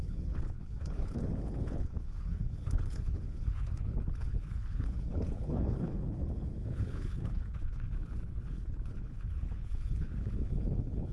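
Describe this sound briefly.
Mountain bike riding fast down a rough trail: wind buffets the helmet-mounted camera's microphone in a loud, steady rumble, with scattered knocks and rattles from the bike over the ground.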